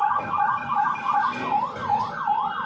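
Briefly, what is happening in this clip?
Police convoy siren sounding a rapid yelp.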